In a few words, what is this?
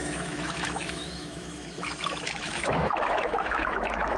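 water splashing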